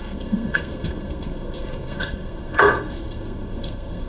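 Kitchen knife cutting persimmon on a wooden cutting board: faint scattered taps and clicks, with one sharp, loud knock just under three seconds in.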